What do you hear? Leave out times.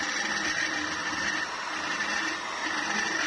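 MAB 1300 magnetic drilling machine running steadily under load, its 255 mm cutter cutting a hole through the wall of a pipe.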